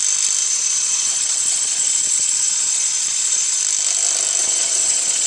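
Cordless impact gun hammering steadily on the forcing screw of a three-jaw puller, a high-pitched rattle that slowly draws the crank pulley off the crankshaft of a GM 3.5L LX5 V6.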